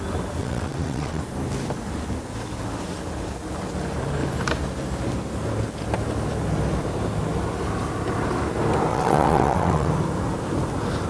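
Car engine running, heard from inside the cabin as a steady low hum, with faint traffic noise swelling briefly near the end and a couple of light clicks midway.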